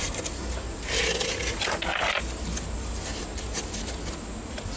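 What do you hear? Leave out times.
Stones being pressed and set into wet mud mortar by hand.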